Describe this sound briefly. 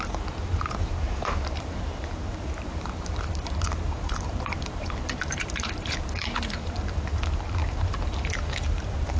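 A small dog crunching and chewing an ice cube: irregular crisp crunches and clicks.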